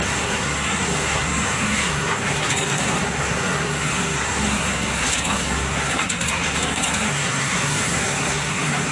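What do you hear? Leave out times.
Hydraulic excavator's diesel engine running steadily, its note shifting now and then as the boom and bucket work. A few brief knocks and scrapes come as the bucket nudges a culvert pipe into line.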